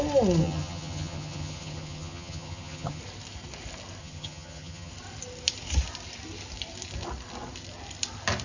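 Egg-dipped slices of tikoy (sticky rice cake) sizzling steadily in hot oil in a frying pan, with a few sharp clicks of metal tongs against the dish late on.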